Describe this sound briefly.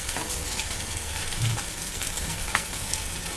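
Poha (flattened rice) with onion and peanuts sizzling faintly in a hot kadhai, with a few light scrapes of a wooden spatula stirring it.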